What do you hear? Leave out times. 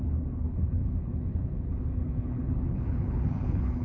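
Steady low rumble of a car driving at motorway speed, heard inside the cabin: tyre and road noise with the engine's faint steady hum.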